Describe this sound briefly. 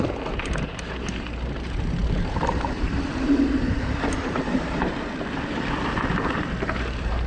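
Wind rushing over an action camera's microphone at downhill speed, over the rumble of a YT Capra Uncaged 9 mountain bike's tyres on dirt, loose stones and wooden boards, with the bike's chain and frame rattling and knocking over the bumps.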